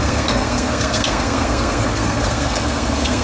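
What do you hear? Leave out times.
Kitchen tap running and dripping, with a few sharp clicks scattered through it.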